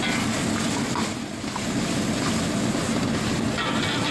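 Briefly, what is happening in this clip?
Lamb kadhai sizzling in a large wok-shaped kadhai as the tomatoes break down into a thick gravy. A utensil stirs and scrapes through the food, giving scattered clicks and knocks over the steady sizzle.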